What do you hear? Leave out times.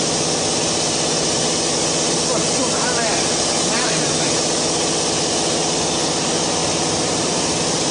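Omni 2030 ATC CNC router running.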